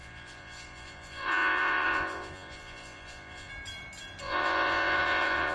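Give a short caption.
Metra commuter locomotive sounding its multi-note air horn in the long, long, short, long grade-crossing pattern as it approaches.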